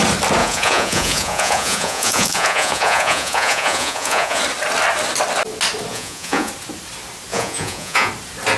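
Firewood being pushed into and poked around the firebox of a steel wood-burning cook stove: irregular knocks, clatters and scrapes of sticks against each other and the metal. Scraping and shuffling fill the first half, and separate sharp knocks come in the second half.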